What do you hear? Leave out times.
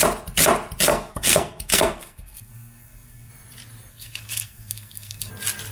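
A cleaver chopping an onion on a plastic chopping board.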